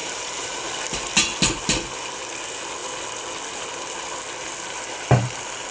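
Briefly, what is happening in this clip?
Cubed raw potatoes frying in oil in a non-stick pan, a steady sizzle.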